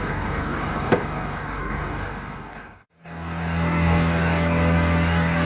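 Outrigger boat's engine running steadily while under way, with a single click about a second in. After a brief dropout just past two and a half seconds in, the engine continues as an even, steady low hum.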